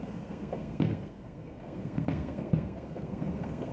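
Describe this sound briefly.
Many fireworks going off at once: a continuous rumble of overlapping bangs and crackles, with a few louder bangs standing out.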